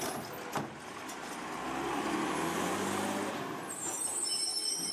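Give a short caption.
Heil Python automated side-loader garbage truck working a stop: its diesel engine runs and revs while the hydraulic arm grabs, lifts and dumps a recycling cart. Repeated sharp clanks and bangs, short high squeaks, and air brake hisses.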